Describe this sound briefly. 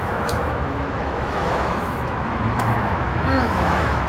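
Steady background rumble and hiss from a phone recording, with a few faint clicks.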